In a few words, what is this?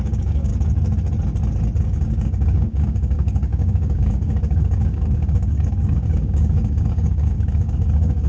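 car engine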